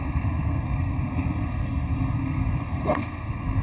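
A golf iron strikes the ball once: a single sharp click about three seconds in, over a low steady hum.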